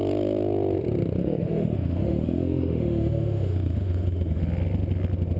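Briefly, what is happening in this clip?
Pit bike's small single-cylinder four-stroke engine being ridden hard around a dirt track, its pitch rising and falling over and over as the throttle is opened and closed.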